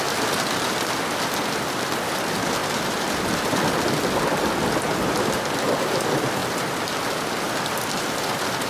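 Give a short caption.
Steady rain falling.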